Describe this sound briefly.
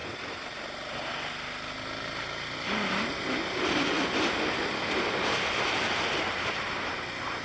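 BMW G650GS single-cylinder motorcycle engine running under way, its pitch rising and falling with the throttle, under a steady rush of wind noise.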